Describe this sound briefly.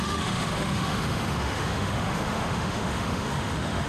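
City road traffic: a steady rumble of cars and buses, with individual vehicles passing.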